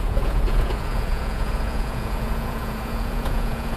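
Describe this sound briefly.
Steady road noise of a motor vehicle being driven, heard from inside: a low engine and tyre rumble.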